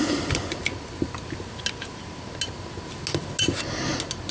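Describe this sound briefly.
Light clicks and taps of a metal chip lifter prying at a plastic truck clipped into a model locomotive's metal chassis.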